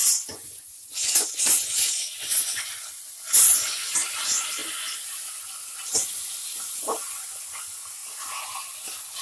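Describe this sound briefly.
Catla fish heads frying in hot mustard oil in a kadai: a steady sizzle, with clacks and scrapes of a metal spatula turning them.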